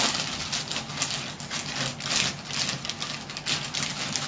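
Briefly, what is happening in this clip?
Clear plastic air-cushion packaging crinkling and rustling as it is handled and pulled off a motorcycle exhaust silencer.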